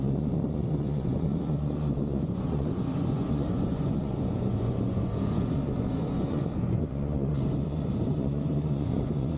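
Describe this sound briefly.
Honda CB500X's parallel-twin engine running at a steady road speed, its pitch drifting up and down a little, under a rush of wind.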